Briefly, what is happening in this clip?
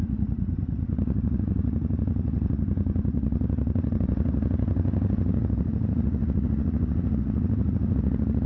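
Triumph Scrambler 1200 XC's 1200 cc parallel-twin engine running at low revs as the motorcycle rolls through an underground car park.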